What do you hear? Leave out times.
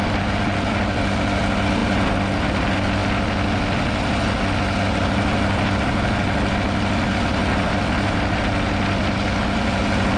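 Dune buggy engine running steadily as the buggy drives along, heard from down on its frame.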